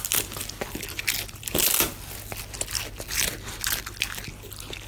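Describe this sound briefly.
A dog crunching and chewing strawberry-flavoured puffed rice sticks close to the microphone: irregular crisp crunches coming in runs, with quieter gaps between.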